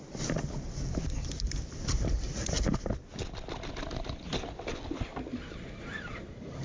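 Wind rumbling on the microphone, with scattered clicks and knocks from handling a spinning rod and reel on a kayak while reeling in.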